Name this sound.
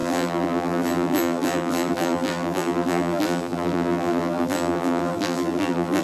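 hammer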